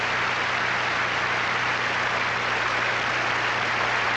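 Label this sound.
applause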